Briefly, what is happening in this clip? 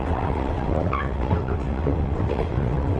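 Electric train running along the line, heard from inside the cab: a steady rumble of the running gear with irregular clicks of the wheels passing over the track.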